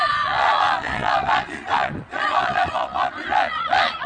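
A football team shouting and cheering together in a huddle, many young male voices at once.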